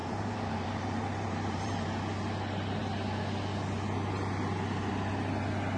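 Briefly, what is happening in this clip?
Heavy machinery engine running steadily.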